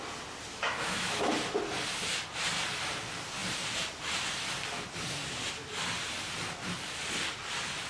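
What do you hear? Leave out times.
Damp cloth rubbing in repeated, irregular swishing strokes over a drywall ceiling, wiping the edges of dried joint compound smooth.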